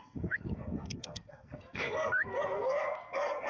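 A small dog whining and yipping in short, rising calls, louder from about one and a half seconds in.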